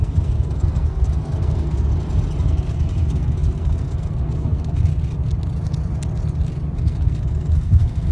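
Steady low rumble of a road vehicle moving at speed: road and tyre noise with some wind buffeting, heard from inside the vehicle.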